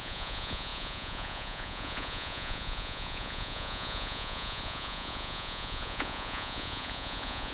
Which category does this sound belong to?
Soundscapes > Nature